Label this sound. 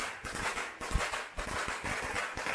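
firecrackers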